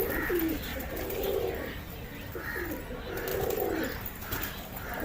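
Domestic pigeons cooing: a run of short, low coos, one after another.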